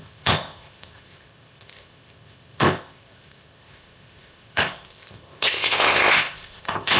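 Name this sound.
playing cards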